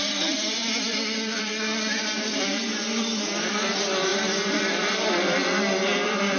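Several 85cc two-stroke grasstrack motorcycles running at high revs as they race around the track, their engines' pitch rising and falling as they accelerate and ease off.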